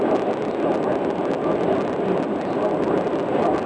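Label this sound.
car road noise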